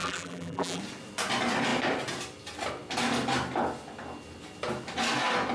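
Hand crimper squeezing the end of a sheet-metal stove pipe, the metal scraping and crinkling with each squeeze in a series of short irregular bursts. The crimped end is being narrowed so it will fit inside the female end of the next pipe section.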